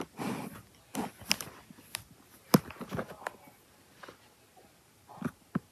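A domestic cat grooming itself: faint, irregular licking and nibbling clicks at its fur, with soft rustling.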